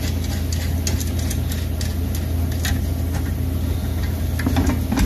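Small clicks and taps of nuts, bolts and a bracket being handled and threaded finger-tight onto a mower's discharge shield, over a steady low hum. A few louder knocks come near the end.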